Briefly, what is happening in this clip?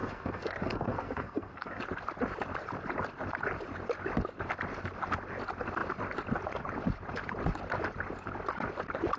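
Kayak being paddled: paddle blades dipping and water splashing and lapping at the hull, with a constant rush of wind on the microphone and frequent small irregular knocks.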